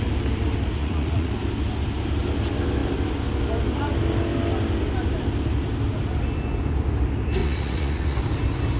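Alexander Dennis Enviro400 double-decker bus idling at a stop, its diesel engine giving a steady low rumble. About seven and a half seconds in, a hiss of compressed air starts and carries on as the doors close.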